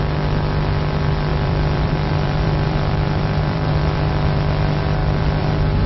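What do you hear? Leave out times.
Steady low electrical hum over a background hiss.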